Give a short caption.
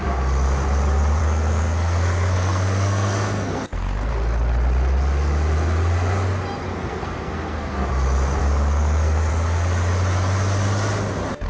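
Off-road vehicle's engine running low and heavy, easing off and building up again. The same stretch of sound repeats.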